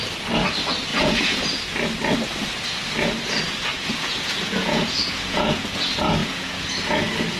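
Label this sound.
pig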